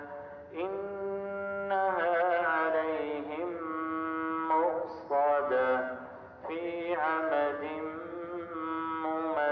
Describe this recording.
Appel à la prière de 18h21 - Mosquée Asker South - Askar - Bahrain